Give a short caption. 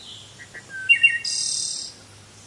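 Small birds singing and calling: a string of short high chirps, whistles and trills.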